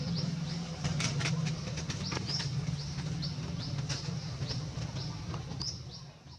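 Small bird chirping in quick, short, high notes, about three a second, over a low steady rumble, with a few clicks about one and a half seconds in; all of it fades out in the last second.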